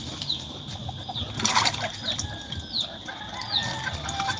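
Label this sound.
chicken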